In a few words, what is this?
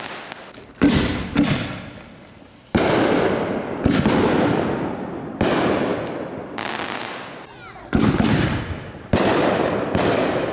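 fireworks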